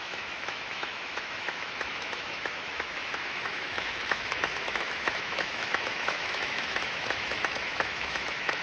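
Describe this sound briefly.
Theatre audience applauding steadily, with sharp individual claps close by standing out.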